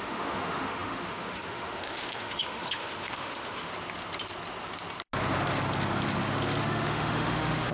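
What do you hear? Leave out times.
Diesel railcar engine running as a low steady drone.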